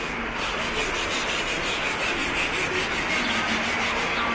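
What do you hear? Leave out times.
A hand scraper rubbing over a balcony ledge in steady, repeated strokes, taking off the old surface to prepare it for painting.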